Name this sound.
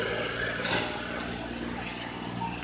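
engine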